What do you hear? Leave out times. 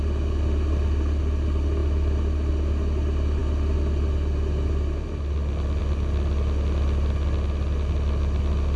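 Socata TB9 Tampico light aircraft's four-cylinder piston engine and propeller droning steadily, heard from inside the cockpit during the descent toward circuit height.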